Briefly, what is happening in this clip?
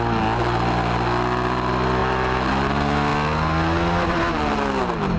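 The engine of a small single-seat open-wheel race car, heard from onboard on a hot lap. It revs up in rising sweeps and drops back again and again as the car accelerates, shifts and slows for corners.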